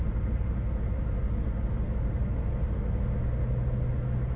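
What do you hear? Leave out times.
Scania S500 truck's V8 diesel engine cruising, a steady low drone with a constant wash of tyre and road noise.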